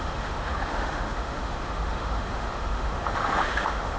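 Steady rush of river water with wind rumbling on the microphone, and a short burst of brighter, close-spaced clicking about three seconds in.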